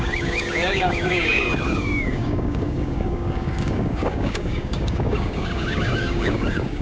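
Strong wind buffeting the microphone on a small boat in rough sea, with a steady hum underneath and a few brief high calls about half a second in and again near the end.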